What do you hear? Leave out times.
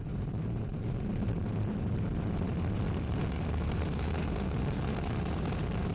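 Ariane 5 ECA rocket at liftoff: the two solid rocket boosters and the Vulcain core engine make a steady, loud, deep rumble.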